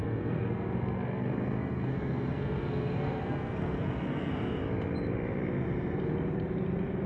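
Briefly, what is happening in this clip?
Honda CBR500R's parallel-twin engine running under way, its note climbing slowly as the bike gains speed, over steady wind and road noise.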